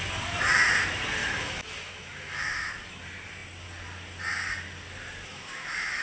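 A bird calling faintly, four short harsh calls spaced about two seconds apart.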